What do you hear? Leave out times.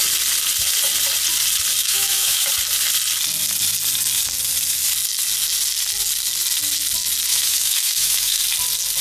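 Meat-stuffed green peppers sizzling in hot oil in a frying pan, a steady hiss with a few light clicks of a utensil in the pan.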